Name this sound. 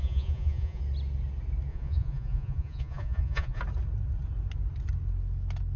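car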